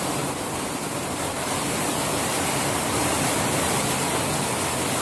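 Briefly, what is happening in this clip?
Heavy rain mixed with hail pelting down in a thunderstorm: a dense, steady, really noisy rush with no break, swelling slightly now and then.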